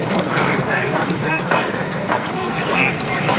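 Distant voices of football players and coaches calling and talking across an open practice field. Scattered short knocks are mixed in.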